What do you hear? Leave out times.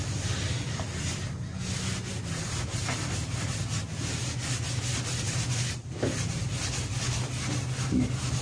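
Hand-sanding the Bondo-filled fiberglass front cowl of a 1986 Club Car DS golf cart with a sanding block.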